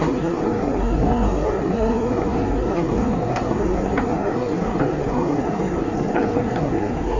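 Escorts backhoe loader's diesel engine running steadily as the backhoe digs, with a steady whine over the engine's rumble. A few short sharp knocks come through as the bucket works the stony soil.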